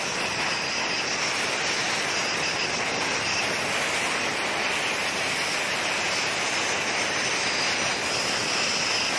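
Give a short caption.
Compressed-air blow gun hissing steadily as it blasts through an Isuzu 4JA1 oil pump housing, blowing out old oil to clean it.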